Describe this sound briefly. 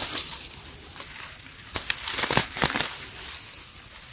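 Dry grass stems crackling and rustling as a hand rummages through a clump and pulls at it, in irregular crisp crackles.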